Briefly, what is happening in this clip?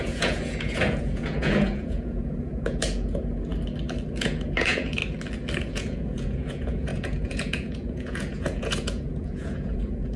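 Paper wrapper of a trading-card pack crinkling and tearing as it is opened by hand, in irregular crackly flurries with quieter pauses between.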